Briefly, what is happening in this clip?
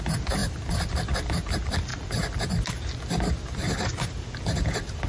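Montblanc Meisterstück 146 fountain pen's fine 18-karat gold nib scratching faintly across paper in many short strokes as letters and numbers are written.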